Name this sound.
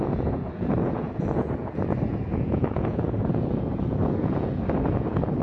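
aircraft engine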